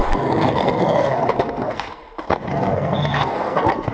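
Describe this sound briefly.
Skateboard wheels rolling over rough concrete, with sharp clacks of the board striking the ground.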